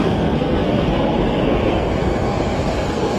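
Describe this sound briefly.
Ocean surf breaking and washing up a sandy beach in a steady roar, swelling now and then as waves come in, with wind buffeting the microphone.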